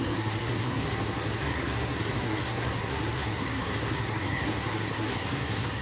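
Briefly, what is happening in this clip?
Fishing boat's engine running steadily under way, a low drone with a hiss above it.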